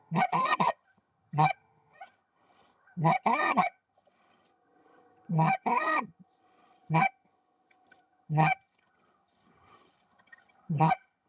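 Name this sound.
goose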